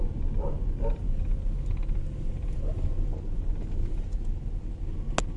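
Steady low rumble of a moving vehicle, with one sharp click about five seconds in.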